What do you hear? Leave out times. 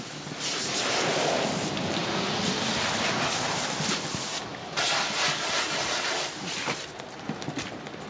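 A garden hose spray nozzle spraying water hard onto a rain suit: a loud, steady hiss and splatter that surges and dips briefly a few times as the spray moves.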